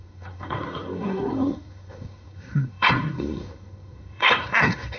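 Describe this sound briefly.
Siberian husky puppy barking in short, sharp yips.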